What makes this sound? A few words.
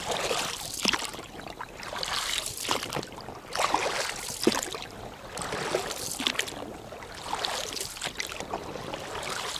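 rowing oars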